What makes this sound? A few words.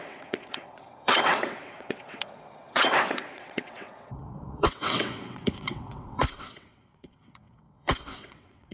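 suppressed rifle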